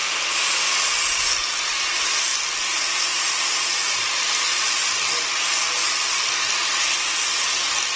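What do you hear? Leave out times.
Angle grinder with a flap disc running steadily under load, grinding the rough spots off the metal edge of a homemade truck ramp.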